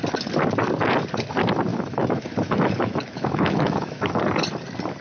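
Mountain bike riding down a rough dirt trail: wind buffeting the microphone, with many short knocks and rattles from the bike and its tyres over the ground.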